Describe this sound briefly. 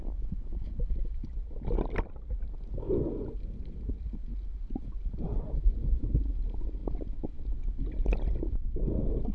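Underwater sound picked up by a camera in its housing during a spearfishing dive. A steady low rumble of water runs under gurgling air bubbles.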